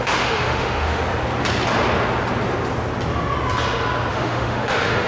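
Hockey sticks and puck cracking against each other, the ice and the boards, five sharp echoing hits, the loudest about a third of half a second in and two close together near the end, over a steady low hum.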